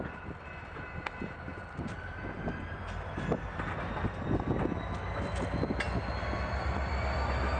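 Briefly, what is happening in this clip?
CSX GP40-2 diesel locomotives shoving a tank car slowly past, with scattered clanks from the wheels and running gear and a faint thin wheel squeal.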